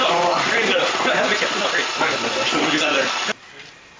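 Loud mechanical rattling noise with voices talking over it, which cuts off abruptly about three and a half seconds in.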